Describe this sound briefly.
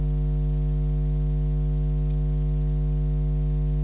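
Steady electrical mains hum, a low buzz with a stack of overtones and a faint hiss, unchanging.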